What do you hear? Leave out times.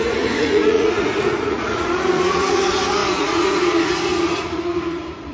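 Mod-lite race car engines running on a dirt oval, their pitch rising and falling as the cars speed up and slow through the turns.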